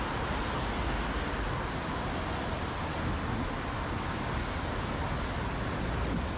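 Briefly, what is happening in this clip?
Street traffic on wet asphalt: a steady hiss of tyres on the rain-soaked road.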